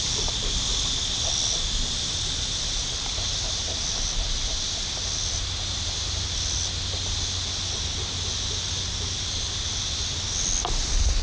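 Insects buzzing in a steady high drone, with a fainter pulsing layer above it.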